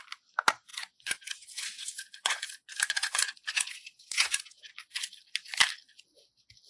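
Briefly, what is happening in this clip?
Small hard-plastic toy suitcase cases being handled and snapped open.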